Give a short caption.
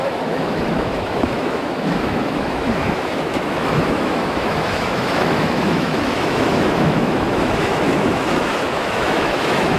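Whitewater rapids rushing and splashing around a kayak, heard close up from the boat.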